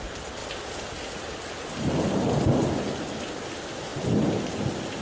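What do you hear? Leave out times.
Heavy thunderstorm rain falling steadily.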